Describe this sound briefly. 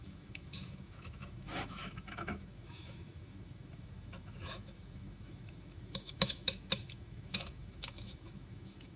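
Light metallic clicks and scrapes as a pronged metal kitchen utensil is handled and worked into a raw chicken.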